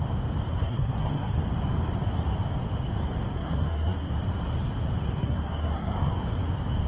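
Steady outdoor evening ambience: a low, even background rumble with a faint, steady high-pitched chorus of calling insects or frogs. No thunder is heard.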